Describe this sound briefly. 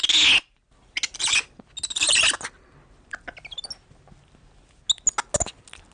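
Spider monkey calling.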